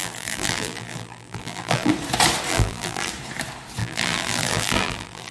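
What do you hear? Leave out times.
Cardboard shipping box being torn open by hand.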